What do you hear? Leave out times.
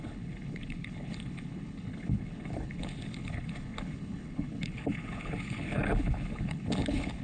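Muffled water turbulence and bubbling heard from a camera submerged in a stream.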